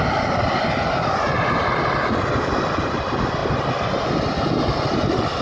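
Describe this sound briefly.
Jet engines of a twin-engine regional airliner running steadily as it rolls along the runway, with gusty wind rumble on the microphone.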